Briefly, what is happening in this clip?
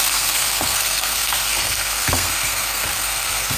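Marinated chicken pieces sizzling as they fry in a little oil in a nonstick frying pan, with a steady hiss. A wooden spatula stirs them, with occasional light scrapes and taps against the pan.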